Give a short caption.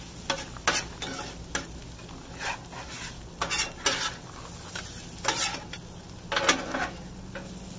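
Metal spatula and bench scraper clacking and scraping on the steel top of a Blackstone griddle as fried rice is chopped and turned, over a steady sizzle of the rice frying.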